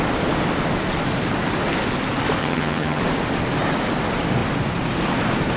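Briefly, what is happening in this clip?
Rough inlet water surging and breaking around a powerboat's hull, with steady wind noise on the microphone.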